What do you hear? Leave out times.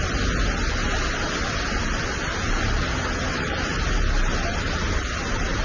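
Steady rushing of water cascading down a stone water-wall fountain into its pool.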